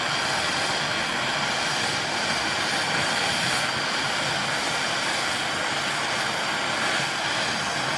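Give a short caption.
Gas torch burning steadily with a constant rushing hiss, its flame heating a copper piece from below a mesh trivet to fuse powdered enamel.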